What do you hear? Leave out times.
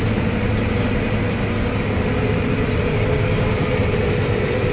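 John Deere 9870 STS combine running steadily while harvesting wheat, heard inside the cab.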